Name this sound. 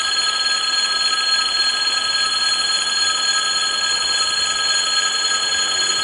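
crossing bell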